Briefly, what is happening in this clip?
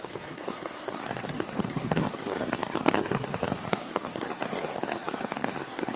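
Heavy rain falling, full of many short sharp ticks of drops striking an umbrella overhead.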